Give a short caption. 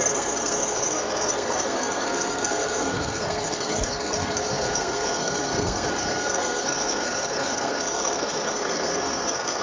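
A 20 W fiber laser engraving machine marking an aluminium drink can.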